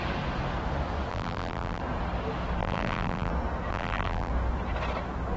a construction site recorded form a distance of a few hundred meters. lots of different sounds.
Poznań, Poland, 20 September 2012